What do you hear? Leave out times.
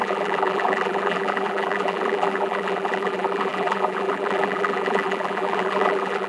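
Magnetic stirrer running at a constant speed and spinning a stir bar in a 20-litre HDPE carboy: a steady mechanical hum with a few fixed pitched tones.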